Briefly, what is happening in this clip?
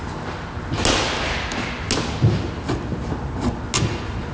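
Windshield removal knife being worked through the urethane adhesive at the edge of the glass.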